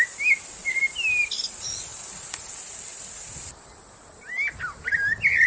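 Birds chirping, in two runs of short, gliding whistled notes: one at the start and another about four and a half seconds in.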